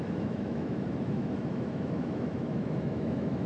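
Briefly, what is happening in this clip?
Steady cabin roar inside an Embraer ERJ 145 on approach: airflow and its rear-mounted Rolls-Royce AE 3007 turbofans heard through the fuselage, with a faint steady whine coming and going.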